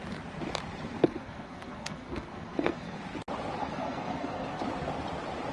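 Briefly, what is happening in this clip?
Close-up eating sounds.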